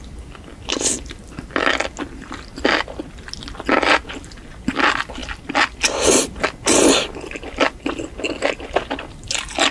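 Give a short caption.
Close-miked chewing of a mouthful of enoki mushrooms in a spicy red sauce.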